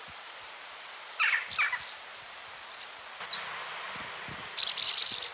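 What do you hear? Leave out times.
Several wild birds calling.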